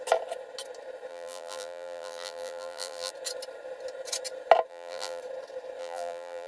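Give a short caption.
Steel trowel scraping and slapping thinned tile adhesive onto the back of a ceramic tile, with scattered clicks and a few sharper knocks as the tile is handled and set against the wall. A steady hum runs underneath.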